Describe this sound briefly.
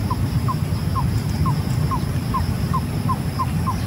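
A bird calling a series of about twenty short, slightly falling notes that come faster and faster.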